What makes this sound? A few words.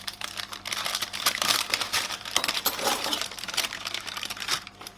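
parchment paper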